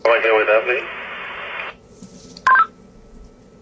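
Two-way radio transmission: a brief tinny voice, then about a second of static hiss that cuts off abruptly, and a short two-tone beep a little later.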